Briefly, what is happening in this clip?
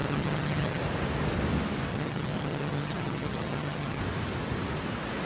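Heavy rain falling steadily with rolling thunder.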